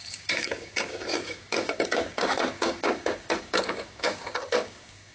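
Lego Duplo figures handled against their plastic toy beds and Duplo bricks: a run of quick, irregular plastic clicks and taps, several a second.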